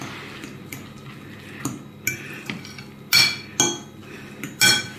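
A utensil clinking and scraping against a metal mixing bowl while stirring a wet filling of chopped vegetables and egg. There are a few light taps, then three sharper ringing clinks in the second half.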